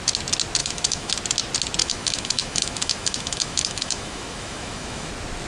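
Typing on a computer keyboard: a quick, uneven run of key clicks lasting about four and a half seconds, then it stops.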